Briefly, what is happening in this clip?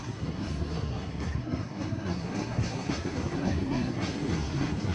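Freight train cars rolling past: a steady rumble and clatter of steel wheels on the rails, with covered hoppers giving way to autorack cars.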